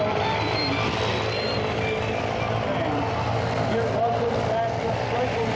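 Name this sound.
airplane engine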